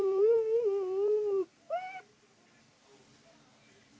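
A high-pitched child's voice humming a wordless, wavering tune for about a second and a half, then one short high note about two seconds in.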